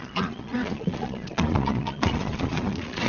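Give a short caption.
Geese honking in a mobile coop, mixed with scattered knocks, clicks and footsteps.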